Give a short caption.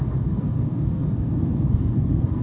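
Steady low rumble of outdoor background noise.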